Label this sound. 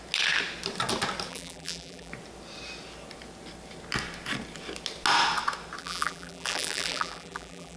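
liquid pouring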